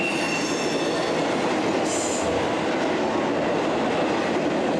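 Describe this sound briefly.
Double-stack intermodal freight train's well cars rolling past, with steady loud wheel-on-rail noise.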